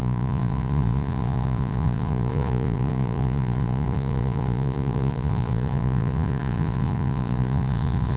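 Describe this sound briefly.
Driverless Kelana Jaya line LRT train, a linear-motor train, running on elevated track, heard from inside the front of the car.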